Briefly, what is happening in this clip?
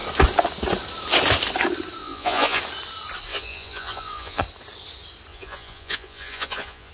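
Hand digging tool striking into soil and dry bamboo leaves to dig out bamboo shoots, in irregular strikes with leaf rustling between. A steady high insect drone goes on behind it.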